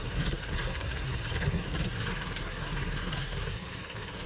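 Red farm tractor's diesel engine idling steadily, with a few light clicks and clatter about half a second to one and a half seconds in.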